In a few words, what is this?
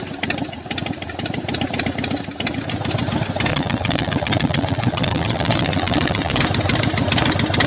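motorcycle engine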